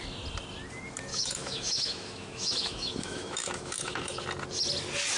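Scattered light metallic clicks and clinks from a socket wrench on a motorcycle's sump drain plug as the plug is cracked loose and unscrewed, with birds chirping in the background.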